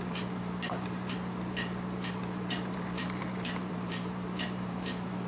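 Regular ticking, about two ticks a second, with one sharper click about half a second in, over a steady low electrical hum.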